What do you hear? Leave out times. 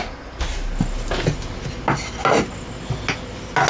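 Workshop assembly sounds: a long string of clicks and knocks from bar clamps being set on a plywood box and plywood parts being fitted together.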